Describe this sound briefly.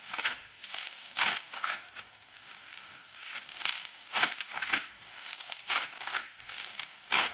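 Foam-bead slime (floam) being kneaded and squeezed by hand, the packed beads crackling and popping in irregular bursts.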